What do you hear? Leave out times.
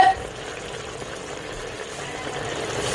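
A pot of thick chilli sauce boiling hard, a faint steady bubbling.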